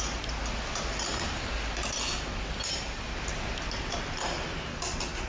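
Steel clutch plates and friction discs of a 62TE transmission's low clutch drum clinking as they are dropped and seated one at a time into the drum: a string of short, irregular metallic clinks.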